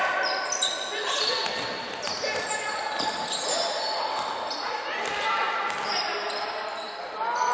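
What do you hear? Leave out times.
Basketball game sounds in a large echoing hall: the ball bouncing on the hardwood court and sneakers squeaking on the floor throughout.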